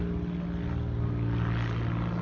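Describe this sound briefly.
An engine running steadily, a low drone that holds one pitch throughout.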